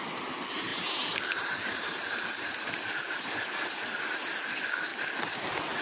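Steady rush of a shallow river's flowing water, with a steady high-pitched hiss that comes in about half a second in and stays on.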